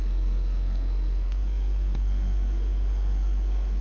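Steady low hum over faint hiss, with two faint ticks about a second and a half and two seconds in.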